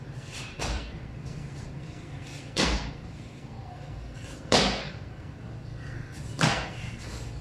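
A child jumping up concrete stairs with both feet together: four landings about two seconds apart, each with a short echo in the stairwell.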